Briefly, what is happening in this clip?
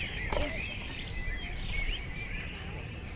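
Many small birds chirping continuously in a dense chorus, over a steady low rumble. Scattered sloshing and splashes of shallow muddy water come from someone wading and groping in it by hand.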